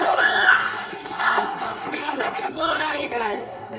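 Several people talking over each other in a lively chatter.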